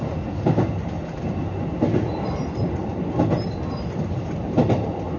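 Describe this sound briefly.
JR 221 series electric train running, heard from inside the car behind the cab.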